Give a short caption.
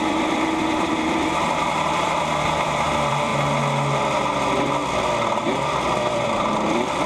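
Yamaha RD 250's air-cooled two-stroke twin running hard under race load, its revs repeatedly rising in short sweeps.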